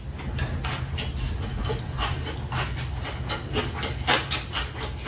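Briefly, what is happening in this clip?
Close-miked chewing of a mouthful of fried rice.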